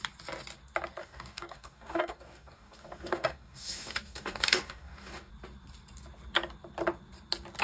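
Irregular soft crinkles, taps and clicks of polymer banknotes and clear plastic binder sleeves being handled: notes slid into a plastic pocket and the sleeve lifted over.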